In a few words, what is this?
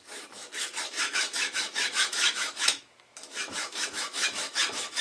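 file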